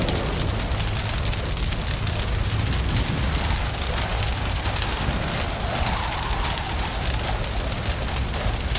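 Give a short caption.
Dark ambient sound bed of steady crackling, hissing noise over a constant low rumbling hum, like a fire burning in a wasteland.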